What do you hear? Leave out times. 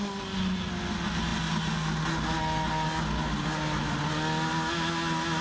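Race car engine running hard at high revs, heard from inside the cockpit.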